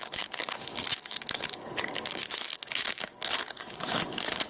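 A Magic: The Gathering booster pack's foil wrapper being torn open and crinkled by hands, with many sharp crackles and rustles as the cards are pulled out.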